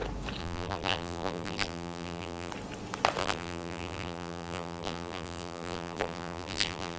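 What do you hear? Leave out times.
A person biting and chewing a chicken sandwich with lettuce on soft white bread, picked up close by a clip-on microphone: a run of small, sharp, irregular crunching clicks.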